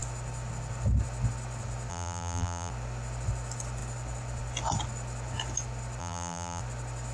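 A few sharp computer mouse and keyboard clicks near the middle, with a dull low thump about a second in, over a steady low electrical hum.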